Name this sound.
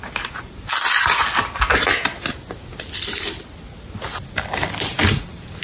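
slime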